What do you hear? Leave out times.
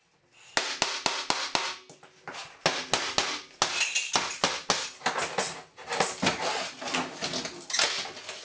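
Cordless drill-driver running in short bursts to take out screws, with metallic clatter and knocks as a kitchen base cupboard is taken apart.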